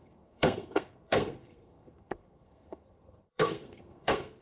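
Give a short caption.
Ball-peen hammer striking a steel socket used as a driver, knocking a part into a piece clamped in a bench vise.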